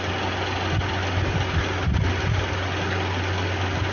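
Steady low hum under faint background noise, with a few soft low knocks.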